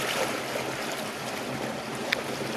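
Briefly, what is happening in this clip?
Steady splashing and running water, with a low steady hum underneath and scattered sharp splashes. This is the sound of fish being netted in a hatchery raceway and fed through a fish-pump hopper.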